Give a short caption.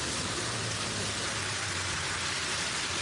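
Steady rush of muddy floodwater.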